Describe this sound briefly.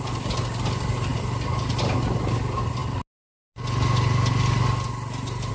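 Motorcycle engine running steadily under way, with road and wind noise.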